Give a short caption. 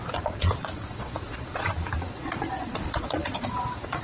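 Computer keyboard typing.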